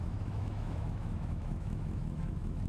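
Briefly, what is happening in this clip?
Steady low engine rumble.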